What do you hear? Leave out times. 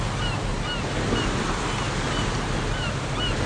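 Water rushing and churning in a tour boat's wake, with wind and a steady low engine hum.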